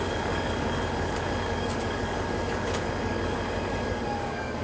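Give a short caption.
Diesel locomotive engine running steadily as the locomotive moves slowly up to the passenger car to couple.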